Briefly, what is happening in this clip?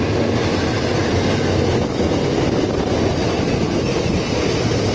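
Container wagons of an intermodal freight train rolling past at speed, with the steady, continuous noise of steel wheels running on the rails.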